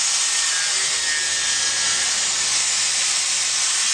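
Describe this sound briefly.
Handheld angle grinder running with its disc against a block of wood, grinding away wood to rough-shape a carving: a steady, loud grinding hiss with a faint whine that wavers in pitch.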